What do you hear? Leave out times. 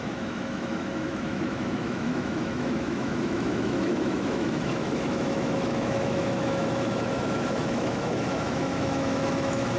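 Speno RR16-M14 rail grinding train travelling slowly past on the track, its diesel engines running with steady tones over the rumble of its wheels on the rails.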